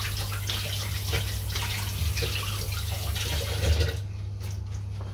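Kitchen tap running while hands are washed under it, the water shut off about three and a half seconds in.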